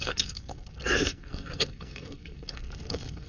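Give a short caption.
Close-miked eating of meatballs in spicy broth: irregular wet chewing and biting sounds, with some scraping.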